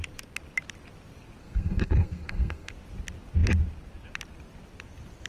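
Three dull thumps on a small fishing boat, about two seconds apart, over scattered sharp ticks.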